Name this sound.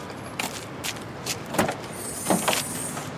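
car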